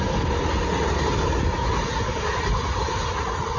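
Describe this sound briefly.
South Western Railway electric multiple unit passing close along the platform.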